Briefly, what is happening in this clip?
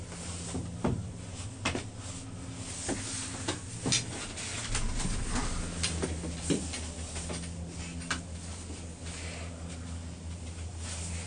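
Riding inside a Doppelmayr D-Line ten-seat gondola cabin.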